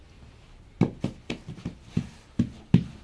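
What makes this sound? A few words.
knocking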